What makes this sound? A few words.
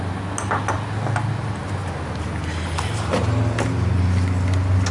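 machine hum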